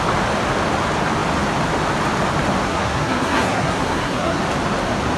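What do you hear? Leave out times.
Steady rushing of a fast-flowing mountain stream, an even wash of water noise with no breaks.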